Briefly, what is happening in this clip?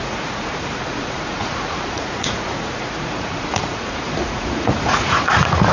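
Small handling noises from a plastic wireless headset.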